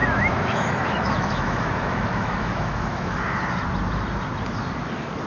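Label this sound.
ambience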